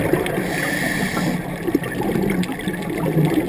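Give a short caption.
Underwater scuba breathing.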